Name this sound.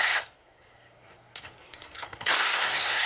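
power drill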